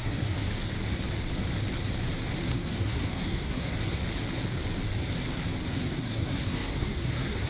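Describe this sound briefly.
Heavy rain falling on a car's roof and windshield, heard from inside the cabin, over a steady low rumble of engine and tyres on the wet road.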